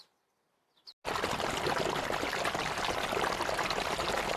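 A steady, loud rush of running water, starting abruptly about a second in after near silence.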